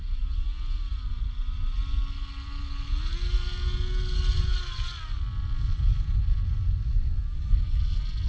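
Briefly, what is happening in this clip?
RC model autogyro's motor and propeller whining as it takes off and flies.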